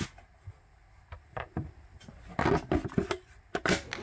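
Hard plastic clicks and knocks as a Milwaukee M18 HD12.0 battery is fitted into a cordless work light's battery mount, ending in two sharp clicks just before the end as it slides home.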